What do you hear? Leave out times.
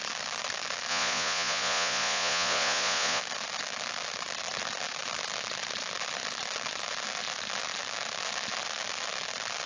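Fireworks ground fountains spraying sparks with a steady, dense hiss and crackle.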